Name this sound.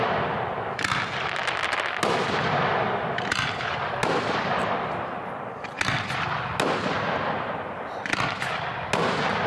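fireworks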